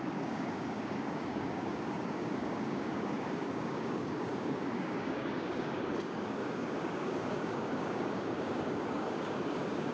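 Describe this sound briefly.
The Swat River rushing past in fast, turbulent whitewater: a loud, steady, unbroken wash of water noise.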